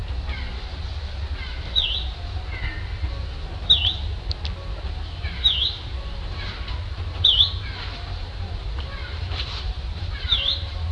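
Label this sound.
bird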